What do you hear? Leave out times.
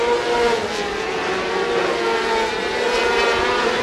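Winged 600cc micro sprint cars' motorcycle engines running at speed as they circle a dirt oval. It is a steady engine note that rises and falls a little as the cars work through the turns.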